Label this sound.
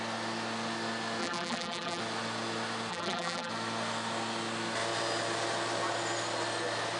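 woodworking machine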